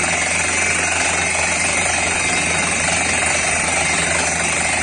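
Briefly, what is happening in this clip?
Truck-mounted borewell rig drilling with a compressed-air down-the-hole hammer: a loud, steady hammering clatter over the rush of air blowing water and cuttings up out of the bore.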